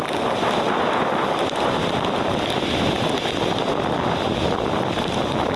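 Typhoon wind blowing hard across the microphone, a steady loud rush of wind noise with storm surf breaking on the shingle beach underneath.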